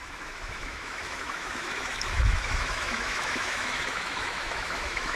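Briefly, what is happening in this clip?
A creek running and babbling over rocks in a steady rushing wash, its sound shifting abruptly a few times. Scattered low thumps run underneath.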